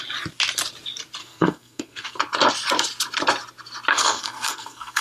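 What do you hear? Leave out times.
Pages of a hardcover picture book being turned and handled: irregular paper rustling and crinkling with small taps.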